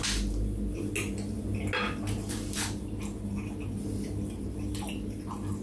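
Eating sounds: a few scattered soft clicks of a metal fork against a ceramic plate, with mouth sounds of chewing pasta, over a faint steady hum.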